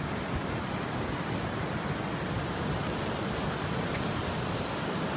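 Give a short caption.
Floodwater of a creek running high and rushing over a low-water road crossing: a steady, unbroken rush of water.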